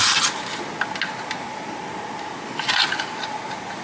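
Hard plastic rear air vent units of a VW Passat B8 being handled and fitted against each other: a few light plastic clicks and knocks, the sharpest about three seconds in, over a faint steady hum.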